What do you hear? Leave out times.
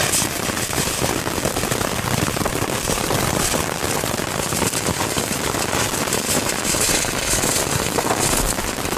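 Lesli fireworks fountains burning on the ground: a steady hiss of spraying sparks with crackling.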